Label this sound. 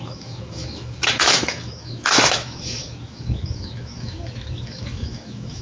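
hand clapping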